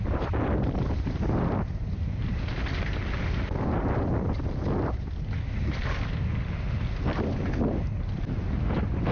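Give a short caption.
Wind buffeting the microphone of a camera riding on a downhill mountain bike, with the bike clattering and rattling over rough, rocky trail in an irregular stream of knocks.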